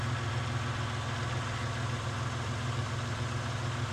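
Truck engine idling steadily with a low, even drone.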